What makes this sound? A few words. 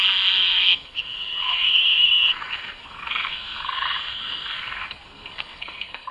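frog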